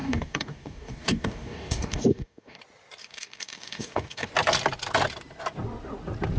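Clicks and metallic jingling of a seatbelt being buckled and keys being handled and put into the ignition, heard from inside a Chevy Silverado's cab. Near the end the truck's engine starts and settles into a steady idle.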